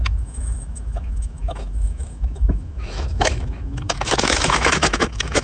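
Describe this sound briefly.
Small clicks and scrapes as lamp sockets are handled and cleaned with a cotton swab.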